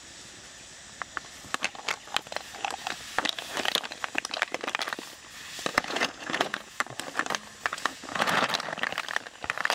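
Snail shells clicking and rattling against each other and the woven basket as they are tipped into a wok of broth, with splashes.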